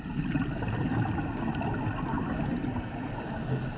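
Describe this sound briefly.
Underwater sound of scuba diving: a diver's regulator exhaust bubbles rumble and gurgle in surges.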